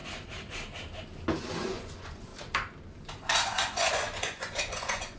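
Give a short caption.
Wooden boards being handled and slid against one another: a string of irregular scraping and rubbing noises.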